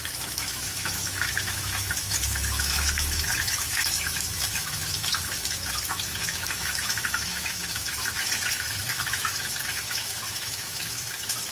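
Breaded potato cutlets shallow-frying in hot oil in a non-stick pan: a steady sizzle with small crackling pops, as a slotted spatula turns them over.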